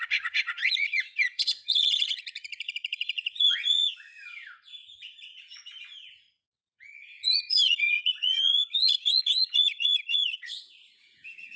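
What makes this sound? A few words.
magpie-robin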